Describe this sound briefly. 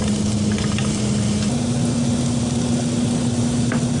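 Glass noodles and minced meat sizzling in a hot stainless steel pan as sauce is poured over them, with a few light ticks and a steady low hum behind.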